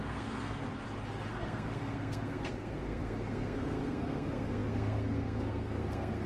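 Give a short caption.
Diesel engines of heavy concrete paving machinery running steadily.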